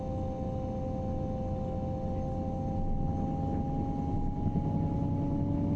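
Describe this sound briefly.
2014 MAN Lion's City CNG city bus heard from inside while under way: its natural-gas straight-six engine and ZF Ecolife six-speed automatic gearbox whine rising in pitch as the bus accelerates.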